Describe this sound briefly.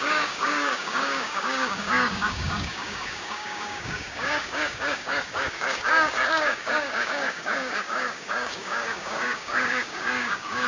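A flock of domestic ducks quacking, many short calls overlapping in a dense, continuous chatter.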